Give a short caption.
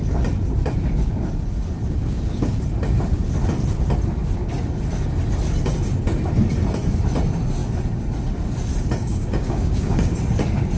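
Freight train wagons rolling past on the track at close range, with a steady rumble and a run of wheel clicks.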